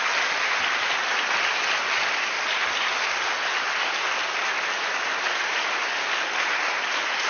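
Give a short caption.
Concert audience applauding steadily.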